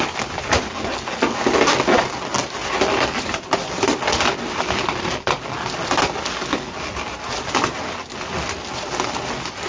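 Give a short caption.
Latex and foil balloons being handled and adjusted: irregular rustling, crinkling and rubbing with small clicks.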